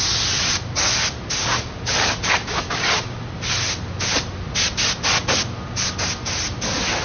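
Can of compressed air (keyboard duster) blowing in many short hissing blasts, roughly two to three a second, with a longer blast at the start. It is clearing sanding dust and spackle residue off a foam model-aircraft wing.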